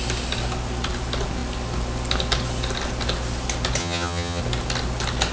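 Typing on a computer keyboard: scattered, irregular key clicks, over a steady low hum.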